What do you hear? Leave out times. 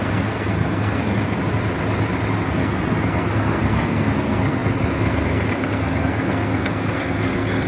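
A steady, unbroken low engine hum under an even haze of noise.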